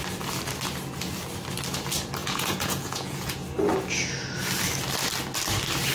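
Plastic poly mailer bag crinkling and rustling as it is handled, with scattered light clicks.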